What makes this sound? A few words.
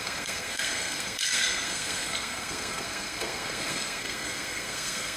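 power plug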